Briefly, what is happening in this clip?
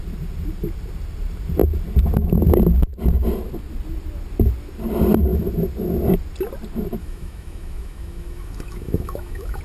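Muffled underwater sound through a submerged camera: a low rumble of moving water with a steady hum, broken by knocks and thumps.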